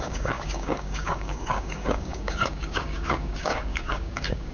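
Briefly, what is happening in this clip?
A person biting and chewing crushed ice.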